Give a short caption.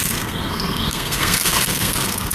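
Dry leaf litter and twigs crackling and rustling in irregular bursts as someone moves through the undergrowth on foot.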